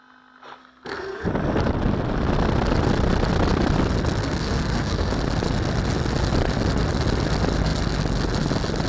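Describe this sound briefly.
Onboard sound of an Extra 330L radio-control model plane's motor and propeller.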